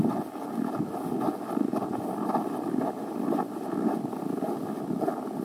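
Uneven, muffled rustling and rubbing right on the camera's microphone: handling noise from fur or clothing against the camera, with some wind on the mic.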